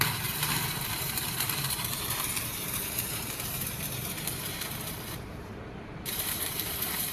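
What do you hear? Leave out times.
Stick (arc) welding on a tractor's pedal shaft: the electrode arc crackles and sizzles steadily, with a steady low hum underneath.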